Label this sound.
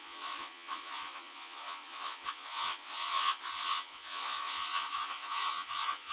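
wood lathe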